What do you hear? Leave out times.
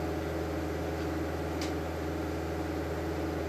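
Engine running steadily at an even speed, a constant drone with a few faint clicks.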